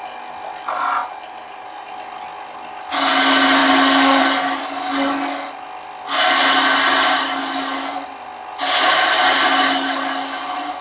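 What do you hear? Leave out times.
A turning tool cutting a spinning wooden spindle on a wood lathe, scraping and shaving in bursts.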